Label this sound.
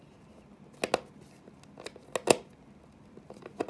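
furniture assembly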